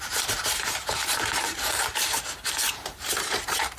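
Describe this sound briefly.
Pages of a handmade paper-and-card junk journal being turned and handled: irregular rustling, sliding and crinkling of card and paper.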